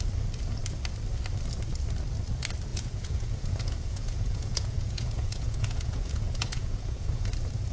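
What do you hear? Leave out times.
Campfire crackling: scattered sharp pops and snaps over a low, steady rumble.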